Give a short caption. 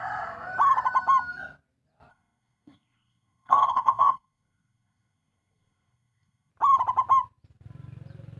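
Local zebra dove (perkutut) singing in full voice.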